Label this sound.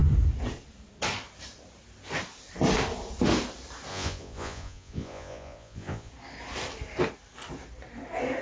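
closet door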